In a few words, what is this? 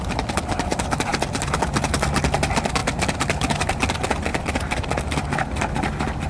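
horse hooves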